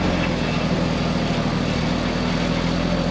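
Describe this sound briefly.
Dump truck's diesel engine running steadily, its pitch changing only a little.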